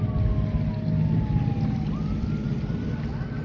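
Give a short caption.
Donut boat's motor running steadily under way, a low rumble.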